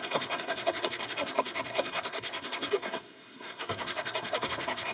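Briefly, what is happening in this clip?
Hand saw cutting through a wooden plank in quick back-and-forth strokes, with several brief pauses between runs of strokes.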